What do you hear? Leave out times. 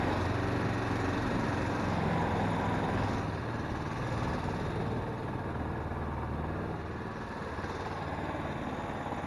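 Mud motor's small gas engine running the boat under way.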